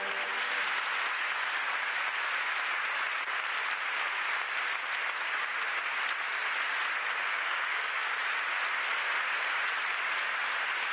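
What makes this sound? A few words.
audience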